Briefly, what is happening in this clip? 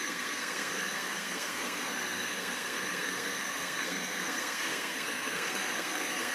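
Stick vacuum cleaner running steadily with a high whine over its motor noise.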